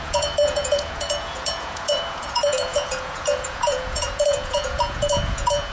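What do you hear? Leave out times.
Sheep bells clinking irregularly as a grazing flock moves about, many small bells ringing at once.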